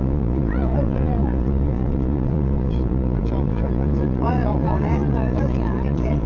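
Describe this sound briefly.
Steady, deep cabin noise of an Airbus A320neo in flight: the even drone of its CFM LEAP-1A turbofans and the rush of air over the fuselage, unchanging in level.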